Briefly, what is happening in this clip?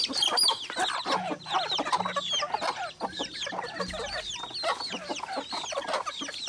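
Native chickens clucking as they feed, with chicks peeping in short high notes throughout and a few longer hen calls.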